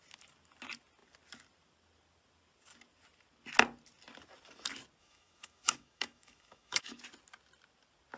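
Hands squeezing and pressing glossy slime in a plastic tub, giving irregular sticky clicks and pops, the loudest about three and a half seconds in.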